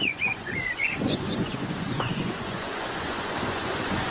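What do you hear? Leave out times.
Steady rushing of stream water over rocks, mixed with wind buffeting the microphone.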